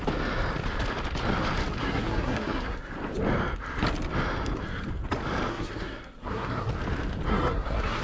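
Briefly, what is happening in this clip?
Electric mountain bike ridden fast down a rough trail: steady wind rumble on the microphone, with the rattle of the bike and frequent knocks and jolts over bumps and berms.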